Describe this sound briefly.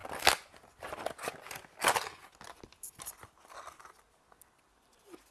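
Packaging being handled and pulled open: irregular rustling, crackling and sharp snaps.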